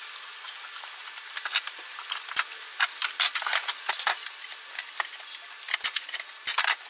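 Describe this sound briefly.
Metal clicks, clinks and knocks of pipe clamps being slid along their black pipes and tightened against plywood, scattered irregularly throughout.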